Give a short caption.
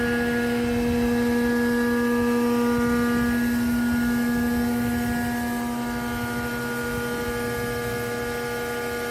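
Aderna 30 jointer-planer with its 30 cm two-knife cutterhead running freely at full speed after start-up, no wood being fed: a steady machine hum with a whine above it, swelling slightly in loudness now and then.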